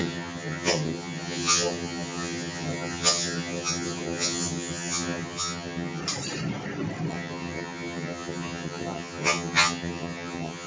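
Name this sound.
wok and spatula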